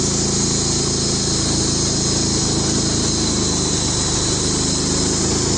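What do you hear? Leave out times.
Gasoline-engine band sawmill running under load as its blade cuts through a Western Hemlock log, a steady engine note with the hiss of the blade in the wood.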